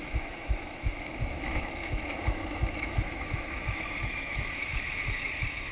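Skateboard wheels rolling over asphalt: a steady rumble with short low thuds repeating about two to three times a second.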